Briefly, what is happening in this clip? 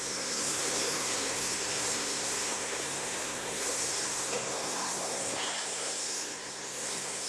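Electric radio-controlled drift cars sliding on a smooth hall floor.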